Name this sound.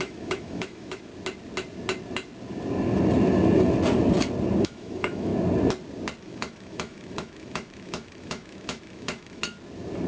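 hammer on anvil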